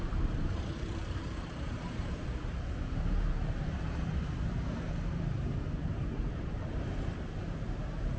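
Steady city road traffic: engines and tyres of passing vehicles, with louder swells as vehicles go by about half a second in and again around three and a half seconds in.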